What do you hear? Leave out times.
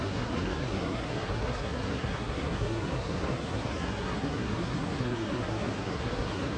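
River water rushing past in a fast current, a steady unbroken noise.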